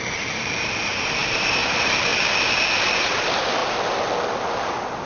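Electric RC truck, a Team Associated RC10T2 with a brushless motor, making a full-throttle speed pass. Its high-pitched motor and gear whine rises as it approaches, is loudest about one and a half to two and a half seconds in, then drops in pitch and fades as it goes by.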